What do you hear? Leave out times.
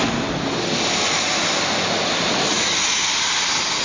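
Steam winding engine of a coal-mine hoist running: a steady hiss of steam and machinery noise.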